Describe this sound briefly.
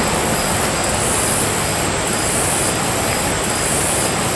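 Summer insects chirring in a steady, high-pitched chorus that pulses at an even rhythm.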